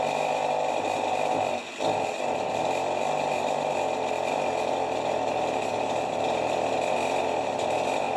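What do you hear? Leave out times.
Champion 40cc two-stroke chainsaw engine running.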